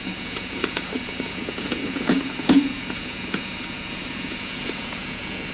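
Steady background hiss, with two sharp clicks about half a second apart roughly halfway through and a few fainter ticks around them.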